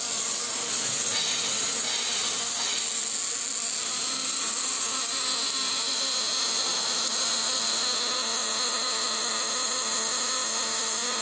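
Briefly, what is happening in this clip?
Robotic arc welding of a pipe flange: the robot's welding torch arc makes a loud, steady hiss that holds almost unchanged throughout.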